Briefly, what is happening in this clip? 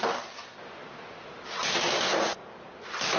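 Home-made compressed-air Coke-bottle Gatling gun firing three rapid bursts, each a fast string of air-valve blasts as the rotating bottles pass the valve-opening cam.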